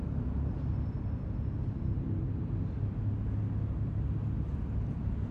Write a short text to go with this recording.
am lindenauer markt. straßenbahnen und autos, im hintergrund schwatzende kinder.